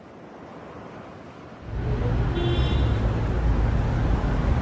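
A rushing wash of noise that swells up, with a deep low rumble coming in about two seconds in and holding steady, and a brief high ringing tone near the middle.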